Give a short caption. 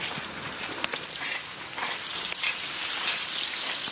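Onions and spice pastes sizzling steadily in hot oil in a large metal kadai, stirred with a spatula that clicks and scrapes against the pan now and then.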